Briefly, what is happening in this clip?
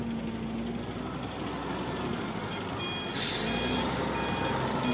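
Diesel engine of an X-MA wheel loader working, revving up and down as it carries and lifts a bucket of soil.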